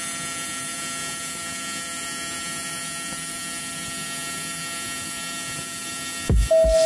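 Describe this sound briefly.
Steady electrical hum with several fixed tones.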